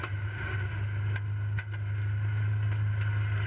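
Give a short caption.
Riding lawnmower engine running steadily under way with a strong, even low hum, over constant rattling and clattering of the mower's body jolting across rough ground.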